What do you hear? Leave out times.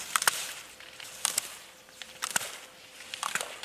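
Ski edges scraping and chattering on hard-packed snow as a slalom skier gets back up and skis through the gates.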